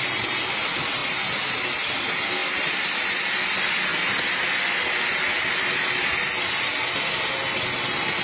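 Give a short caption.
Vertical band saw blade ripping lengthwise through a large log.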